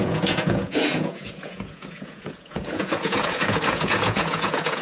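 A whisk beating egg batter in a glass bowl: quick scraping strokes against the bowl, sparse at first, then a fast, even rhythm from about halfway.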